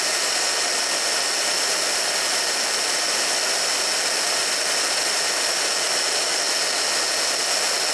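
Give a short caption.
Makita 9403 4x24 belt sander's 11-amp motor and belt running steadily at full speed with a constant high whine, a pencil point held lightly against the moving sanding belt.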